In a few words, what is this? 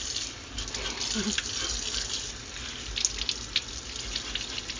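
faucet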